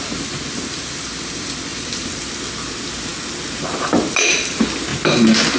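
Food sizzling steadily in a cast-iron frying pan, with a few sharp clicks of utensils or dishes about four to five seconds in.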